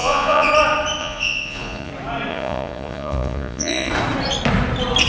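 Live basketball play in a gym: sneakers squeaking sharply on the hardwood court, several ball bounces and knocks in the second half, and players calling out.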